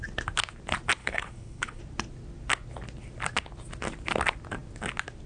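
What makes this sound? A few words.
cuticle oil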